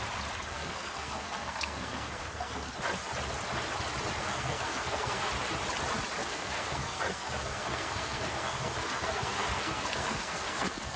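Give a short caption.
Water rushing and gurgling along the hull of a small wooden sailing dinghy under way, a steady wash with a few light knocks from the boat.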